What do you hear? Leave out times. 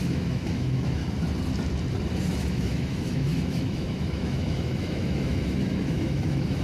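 Freight train of empty container flat wagons rolling past steadily: a continuous rumble of steel wheels on rail.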